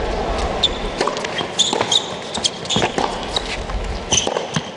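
Tennis ball being struck and bouncing on an indoor court, a string of sharp knocks about a second apart, with short high squeaks of shoes on the court surface over a low crowd murmur.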